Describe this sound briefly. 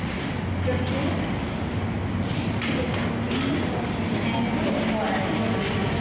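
Indistinct murmur of voices in a classroom, with a few light knocks and shuffles.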